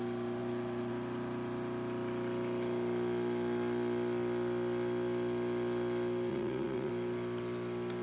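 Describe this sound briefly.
Dental laboratory model vibrator humming with a steady buzz.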